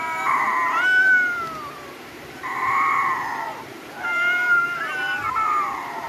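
Kittens meowing: a run of about five high, drawn-out mews, one falling in pitch and a couple overlapping in the second half.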